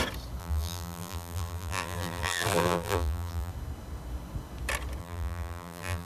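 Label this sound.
RC car motor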